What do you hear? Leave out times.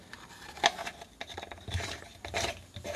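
Plastic washing machine drain pump being handled and turned by hand: scattered clicks, light knocks and rubbing of the plastic housing and filter cap, with a sharp click about as the handling begins.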